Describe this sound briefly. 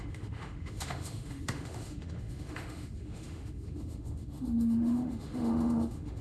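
Wax crayons scratching and rubbing on paper in quick, uneven strokes.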